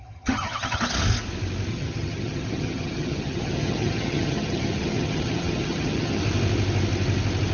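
A 2009 Chevrolet Duramax LMM 6.6-litre V8 turbo-diesel is cranked by the starter for about a second and catches, then settles into a steady idle. The engine is running quiet, with no knock heard.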